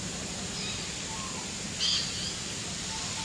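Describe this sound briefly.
Outdoor woodland ambience: a steady, distant jet-like roar from the hospital nearby, breeze in the grass, and faint scattered bird notes.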